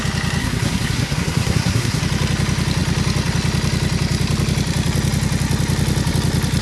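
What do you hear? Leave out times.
Honda Rebel CMX1100's 1084 cc parallel-twin running through a Coffman Thunder aftermarket exhaust.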